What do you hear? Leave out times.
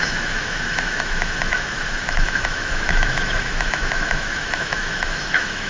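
Light, irregular ticking and rattling as the bicycle rolls along, over a steady high whine.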